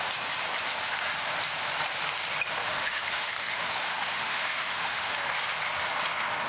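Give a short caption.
Komatsu PC200LC hydraulic excavator demolishing a wood-frame house: the diesel engine runs under load while timber cracks and splinters as the bucket crushes and pulls debris.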